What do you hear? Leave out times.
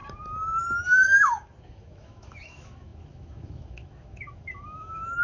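Black-naped oriole calling.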